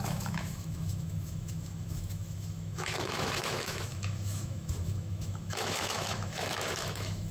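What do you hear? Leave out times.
Wooden rolling pin rolled back and forth over dough on a silicone baking mat, a run of short rolling strokes.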